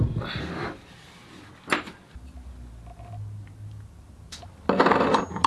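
Hands handling and fitting motor parts on a workbench. There is a clatter of plastic and metal parts at the start, a single click partway through, and a louder burst of metallic clinks and clatter near the end as a stainless-steel shaft adapter is fitted onto a brushless motor.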